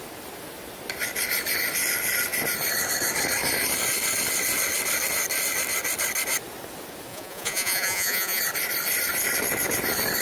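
Hand-held sharpening stone scraped in quick strokes along a steel blade's edge, a gritty rasping with a steady high ring in it. It comes in two spells, one of about five seconds and, after a pause of about a second, one of about four.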